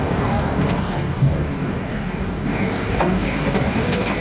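Tram running slowly with a steady low rumble of motors and wheels on rails. In the second half there are a few sharp clicks as the wheels pass over the junction's switches and crossings.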